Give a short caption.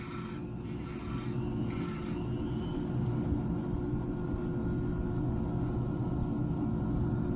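Rotary power carver running steadily with a tungsten carbide bur made for aluminum.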